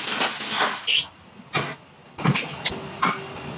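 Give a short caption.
Uncooked rice pouring from a plastic bag into a plastic rice storage bin, a steady grainy hiss of falling grains.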